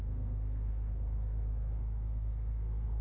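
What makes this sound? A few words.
truck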